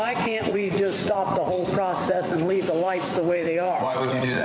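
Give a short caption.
Speech only: people talking back and forth, no other sound standing out.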